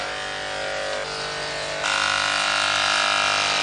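Corded electric hair clippers running with a steady buzz while trimming leg hair; about halfway through the tone shifts and gets a little louder.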